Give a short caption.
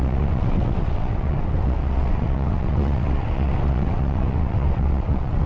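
Steady low rumble of road and tyre noise from a car driving along a city street in traffic.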